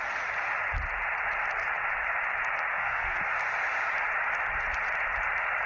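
Portable QRP ham radio receiver giving a steady hiss of band static, with no station coming through, while the operator listens for a reply after handing the contact over.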